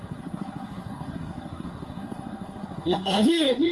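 A small engine running steadily with a rapid, even pulse. A man's voice through a microphone comes in near the end.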